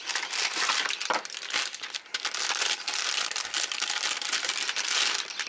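Thin plastic packaging bag crinkling and rustling as a phone case is slid out of it and handled. There are sharp clicks at the start and about one and a half seconds in, from the cardboard box being opened.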